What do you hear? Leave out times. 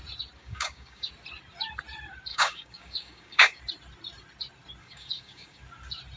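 Birds chirping in many short high calls.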